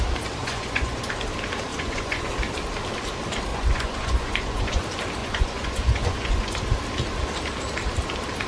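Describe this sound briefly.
Meltwater from snow dripping off a roof.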